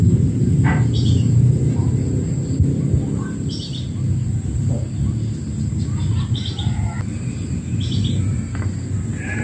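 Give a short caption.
Motor oil gurgling from a plastic bottle through a small funnel into a motorcycle engine's oil filler hole.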